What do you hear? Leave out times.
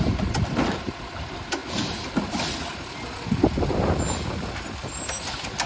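Heil MultiTask side-loader garbage truck pulling up and working the curb: its engine rises and falls in several surges while the automated arm lifts and dumps wheeled carts into the hopper, with knocks and bangs of the plastic carts.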